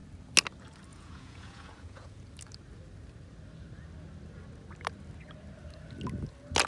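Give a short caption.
Hands sloshing and splashing in shallow lake water while searching for snails.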